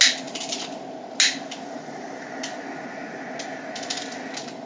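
Long-nosed utility lighter being clicked to light a candle: two sharp clicks about a second apart, each followed by a brief crackle, then a few lighter ticks. A steady low hum sits underneath.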